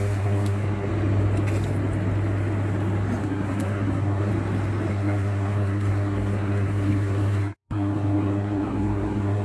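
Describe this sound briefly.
A steady low hum.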